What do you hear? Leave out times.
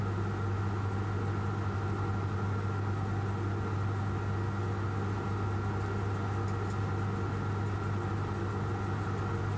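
Steady low hum and drone of a locomotive heard from inside its cab as the train runs along the line.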